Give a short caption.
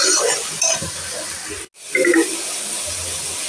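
A metal spatula stirring and scraping a masala of onions, tomatoes and capsicum frying in a kadai, in many short irregular strokes over a steady sizzle.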